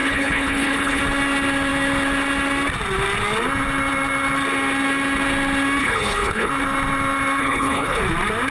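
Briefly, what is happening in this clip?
Pro Boat radio-controlled boat running at speed, its motor giving a steady high whine over the hiss of spray and water rushing past the hull.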